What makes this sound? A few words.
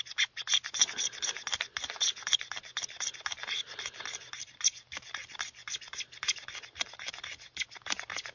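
knife scraping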